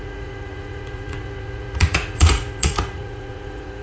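A handful of computer keyboard keystrokes about two seconds in, one heavier and louder than the rest, over a faint steady electrical hum.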